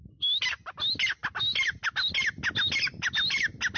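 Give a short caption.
Grey francolin calling.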